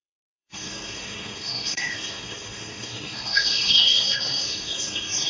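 Forest ambience: a steady hiss with scattered bird chirps and whistles, starting about three-quarters of a second in.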